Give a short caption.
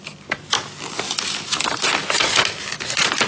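Cardboard box opened and paper leaflets handled by hand: irregular rustling, crinkling and sharp clicks of paper and card.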